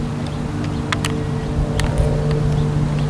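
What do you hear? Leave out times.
Steady low drone of a distant Boeing 737-900ER airliner's jet engines, with a few sharp ticks scattered through it.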